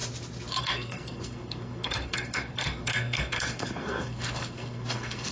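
Hunter Low Profile II ceiling fan running with a steady low motor hum. A sharp click comes about half a second in, and a quick run of about ten sharp clicks follows between one and a half and three and a half seconds in.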